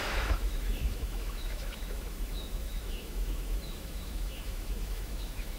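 Riverside ambience: faint, short bird chirps about once a second over a steady low rumble, opening with a brief, second-long rushing hiss.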